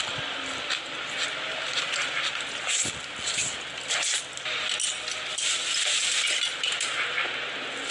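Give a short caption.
Irregular sharp clicks and clinks, a few of them louder knocks, over a steady low hum.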